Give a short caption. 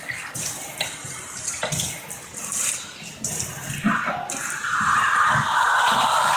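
Water from a sink sprayer hissing onto a wet dog's fur and splashing in a stainless steel deep sink, rinsing out shampoo.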